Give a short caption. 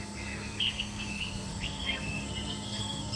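Red-whiskered bulbuls singing.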